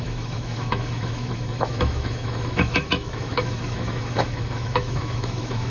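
Wooden spoon stirring chunks of beef in a simmering sauce in a metal pot, with scattered knocks and scrapes of the spoon against the pot and a bubbling sizzle. A steady low hum runs underneath.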